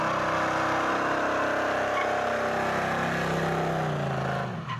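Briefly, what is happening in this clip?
Station wagon's engine revving hard through a burnout, its rear tyres spinning and squealing in the smoke.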